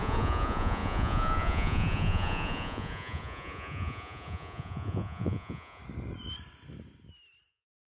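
Motorcycle riding away, its whine rising in pitch over the first couple of seconds, then fading into the distance, with wind rumble on the microphone. The sound cuts off suddenly near the end.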